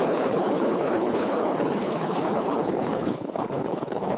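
Steady wind rush and wind buffeting the microphone aboard a schooner under sail, easing briefly about three seconds in.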